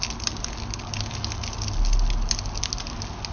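Crisp, flaky yufka börek pastry being pulled apart by hand, its layers crackling in a run of small, sharp cracks. The crackle shows the pastry is still crisp a day after baking.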